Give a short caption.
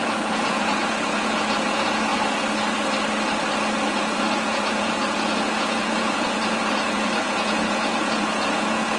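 Watarase Keikoku Railway WKT-500 series diesel railcar idling while standing, a steady engine sound with a constant low hum.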